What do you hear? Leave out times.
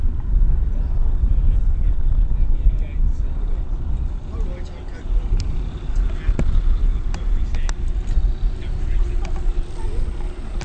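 Skyranger microlight taxiing, its engine running at a low idle under heavy wind rumble on the microphone.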